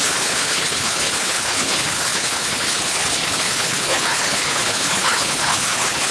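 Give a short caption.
Steady rush of river water, an even hiss that does not change.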